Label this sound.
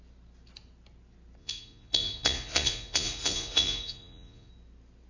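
hammer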